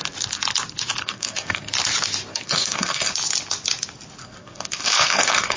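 Foil booster-pack wrapper being torn open by hand, crinkling loudly close to the microphone in dense crackles. It goes quieter for about a second about three and a half seconds in, then a louder burst of crinkling comes near the end.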